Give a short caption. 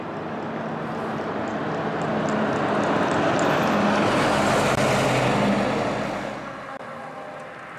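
Road traffic passing: one vehicle passes close by.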